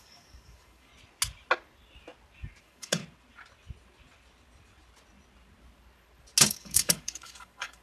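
Sharp metallic clicks and clinks as a metal part is handled and set against a Hyundai Starex automatic transmission case: a few single knocks, then a quick loud flurry about two-thirds of the way through.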